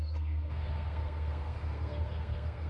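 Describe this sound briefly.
Wind buffeting the microphone.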